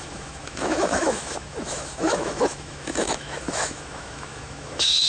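Zipper of a GoPro hard carrying case being pulled open: a few short rasps, then a longer, louder run near the end.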